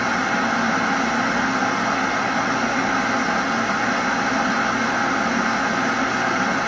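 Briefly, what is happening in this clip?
Television static.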